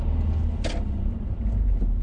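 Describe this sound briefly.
Road and engine noise inside a moving car's cabin: a steady low rumble.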